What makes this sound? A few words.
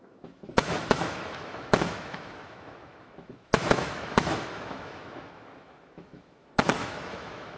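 fireworks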